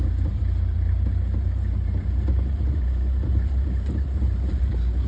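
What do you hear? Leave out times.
Safari vehicle's engine idling, a steady low rumble.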